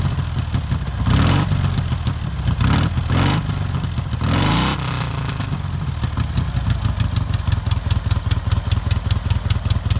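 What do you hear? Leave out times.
1969 Ural sidecar motorcycle's flat-twin four-stroke engine idling with an even, rapid beat.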